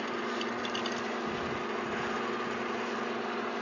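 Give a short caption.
A steady machine hum that holds one pitch throughout, under a rough, even hiss of wind and handling noise on the microphone.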